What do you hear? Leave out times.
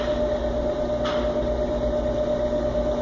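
Aquarium pump humming steadily, a high steady tone over a low rumble.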